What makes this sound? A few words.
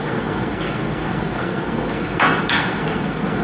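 model train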